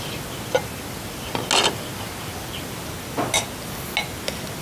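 A metal ladle clinking against a clay pot and a ceramic bowl as broth is ladled out: about five light, scattered clinks, the loudest a little under two seconds in.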